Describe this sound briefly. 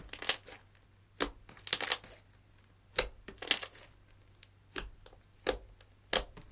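Thick slime with eyeshadow mixed in, squeezed and poked by hand, giving irregular sharp crackles and pops.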